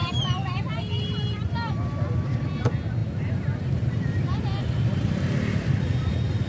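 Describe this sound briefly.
Busy open-air produce market ambience: scattered voices of vendors and shoppers over a steady low rumble of engines.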